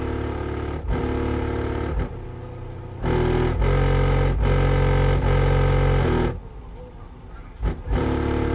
Sound effects > Vehicles
The annoying sound of a giant SUV vehicle driving nearby, rattling your vehicle apart with the ridiculously low-end bass blasting through their in-car stereo system.